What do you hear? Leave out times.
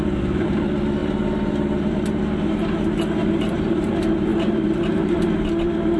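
Car engine running at a steady low speed, heard from inside the cabin as a constant low drone with road noise, and a few faint ticks and rattles.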